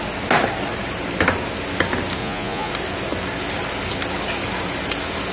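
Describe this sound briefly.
Minced garlic frying in oil in a wok: a steady sizzle with scattered crackles, and a wooden spatula stirring and knocking against the pan.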